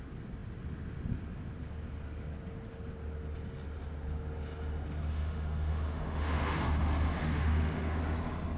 Unnamed Road, Malton, UK - passing thunderstorm ... passing geese ...
passing thunderstorm ... passing geese ... Olympus LS 12 integral mics ... balanced on window frame ... pink-footed geese very distant at 02.40 - 04.20 ... passing traffic etc ...